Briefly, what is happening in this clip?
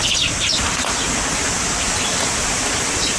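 Light taps and scrapes of a wooden spoon on a plastic colander as cooked, drained rice is spooned into a pot.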